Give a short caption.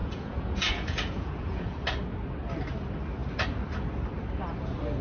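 Low wind rumble on the microphone with faint voices of people around, broken by about half a dozen sharp clicks.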